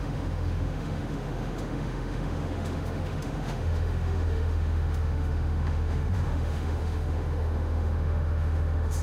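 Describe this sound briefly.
School bus engine running at low speed under a haze of floodwater surging and splashing against the bus as it wades through a flooded street.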